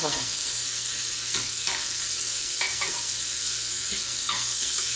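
Beef stew cubes sizzling as they brown in a hot stainless steel pot. A utensil scrapes and knocks against the pot a few times as the meat is stirred.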